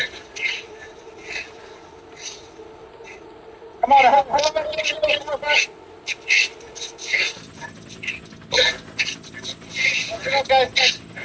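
Cyclists' hard, rapid breathing picked up by headset microphones during an all-out effort on indoor trainers, about two breaths a second. A loud strained groan comes about four seconds in, and another near the end.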